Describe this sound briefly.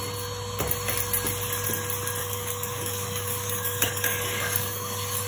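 Numatic Henry vacuum cleaner running steadily, a constant motor hum with a held tone. Scattered knocks and clicks of the metal wand and hose being handled.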